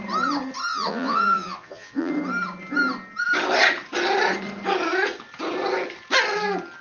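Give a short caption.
Smooth collie puppies, about a month old, growling and yipping as they play.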